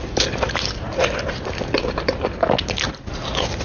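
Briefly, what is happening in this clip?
Close-miked eating: a person biting into and chewing soft, sugar-dusted filled doughnuts, with many short, sharp mouth clicks and smacks.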